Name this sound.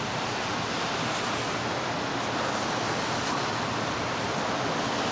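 storm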